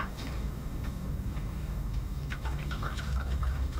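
A glass bottle and tumblers being handled to pour a drink: a brief clink right at the start, then a run of small clicks and trickling about two and a half seconds in as the drink begins to pour.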